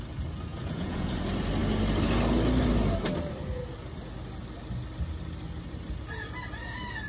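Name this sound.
pickup truck engine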